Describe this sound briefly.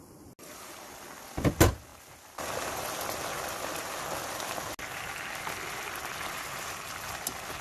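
Soy-based braising sauce sizzling and bubbling in a frying pan as it reduces down around pork back ribs.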